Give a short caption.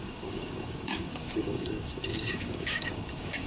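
Thin metal rods and small parts clinking and clicking together as they are handled and fitted.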